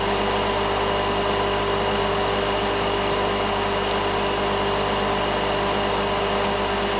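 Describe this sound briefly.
A steady, unchanging hum made of several fixed tones over a hiss, with no distinct events.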